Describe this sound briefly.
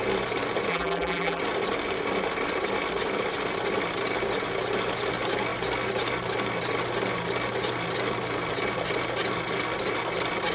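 Motorised microfilm reader fast-winding its film: the transport motor and reel mechanism run steadily, with a fine, rapid rattle over an even hum.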